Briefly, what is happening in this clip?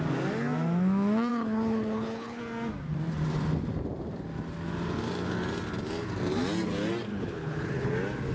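A line of snowmobiles passing one after another, their engines revving up and falling away as each goes by, with several engines heard at once.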